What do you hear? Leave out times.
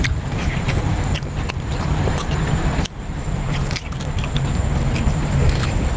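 Close-up eating sounds of a person chewing braised pork leg: wet mouth clicks and smacks, over a steady low rumble and a thin high whine.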